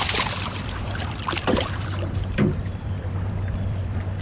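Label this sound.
fish splashing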